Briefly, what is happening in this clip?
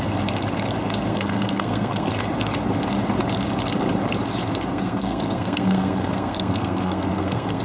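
Havanese puppies eating soft food from a stainless steel pan: many small wet smacking and lapping sounds with little clicks against the metal, over a steady hiss.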